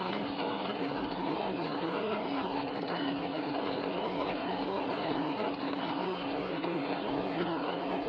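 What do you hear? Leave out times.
Detroit Diesel Series 50 inline four-cylinder diesel of an RTS transit bus running steadily under way, its engine note creeping slowly up in pitch as the bus gathers speed.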